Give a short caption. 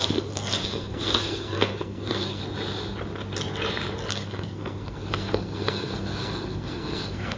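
A person chewing a mouthful of battered onion rings, with soft, irregular crunches throughout.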